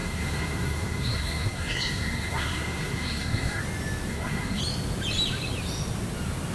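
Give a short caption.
Steady rain hiss with many birds calling over it.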